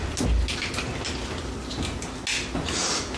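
Eating noises from a seafood boil eaten by hand at a table: scattered small clicks and cracks of shells, forks and plates, the sharpest crack nearly two and a half seconds in, followed by a short hiss-like rustle.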